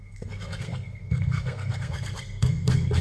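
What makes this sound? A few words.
whisk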